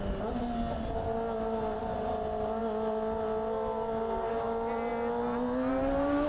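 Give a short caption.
Kawasaki Ninja ZX-25R inline-four running through a Yakuza R7 aftermarket exhaust, heard onboard while riding.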